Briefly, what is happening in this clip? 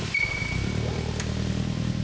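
Nissan SR20 four-cylinder engine running at low revs as the car creeps along under its own power, with a raw, leaky exhaust note from an open O2-sensor port just behind the engine.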